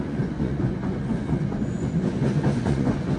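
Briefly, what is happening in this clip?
NJ Transit passenger train pulling out, its cars rolling past close by with a steady rumble and a light clicking of wheels over the rail joints.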